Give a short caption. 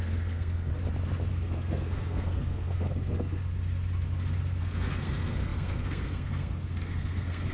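1938 Ford rat rod truck driving, heard from inside the cab: a steady engine drone with road and wind noise.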